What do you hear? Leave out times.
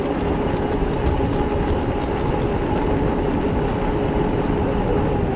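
Quad bike engine running at a steady pace while riding, a constant drone over a rush of road and wind noise.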